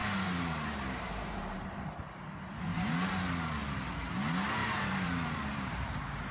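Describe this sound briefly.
A 2016 Lexus RX 350's 3.5-litre V6 idling, heard at the exhaust tips.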